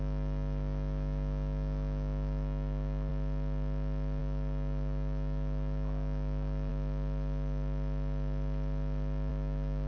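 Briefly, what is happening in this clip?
Steady electrical mains hum with a stack of overtones, unchanging throughout.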